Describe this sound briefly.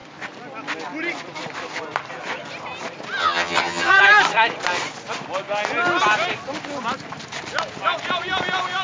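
Field hockey match: players shouting calls to each other, with sharp clacks now and then of sticks striking the ball.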